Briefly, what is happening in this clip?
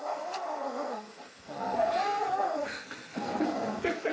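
Kitten growling and yowling in drawn-out, rising-and-falling calls while it holds a piece of food in its mouth: the food-guarding growl of a cat eating.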